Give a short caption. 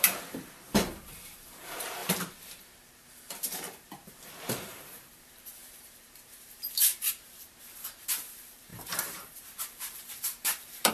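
Tools being handled on a wooden workbench: irregular knocks, clunks and scrapes.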